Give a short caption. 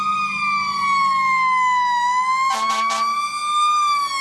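Emergency vehicle sirens from responding fire trucks and an ambulance, wailing up and down in pitch over a steady engine drone.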